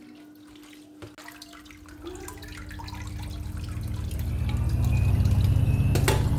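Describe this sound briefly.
Kitchen faucet water running into a stainless steel sink and over raw chicken being rinsed by hand.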